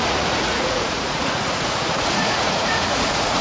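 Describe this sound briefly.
Fast-flowing floodwater rushing and churning along a village street: a steady, loud rush of water.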